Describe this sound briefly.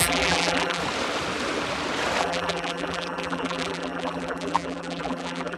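Sea water washing and lapping at the shore, steady throughout, with a low drone underneath.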